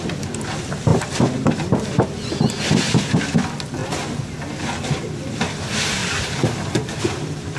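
Coca leaves being toasted and stirred by hand in a large metal pot over a wood fire: repeated rustling sweeps of the leaves against the pot, with a run of sharp crackles and clicks between about a half and three and a half seconds in.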